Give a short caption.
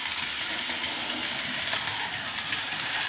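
Bachmann N-scale Durango and Silverton model steam locomotive and its passenger coaches running past on the track: a steady whir from the small electric motor and wheels, with many light clicks as the wheels roll over the rails.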